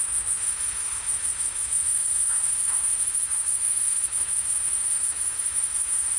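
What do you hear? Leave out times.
A chorus of insects chirring in a meadow.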